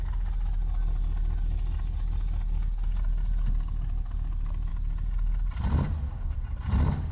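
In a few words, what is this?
van engine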